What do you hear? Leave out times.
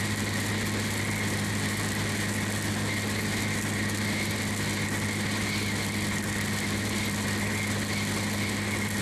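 Steady low drone of a vehicle driving on a wet road, heard from inside the cab, over an even hiss of road and rain noise.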